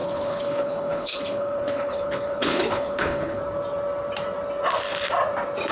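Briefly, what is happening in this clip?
Stick (arc) welding on steel: the electrode crackling and sizzling in short, irregular bursts as the arc is struck and broken several times, over a steady hum.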